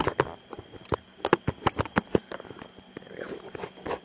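Handling noise from a phone camera being set up: a quick run of sharp clicks and knocks, then a faint voice near the end.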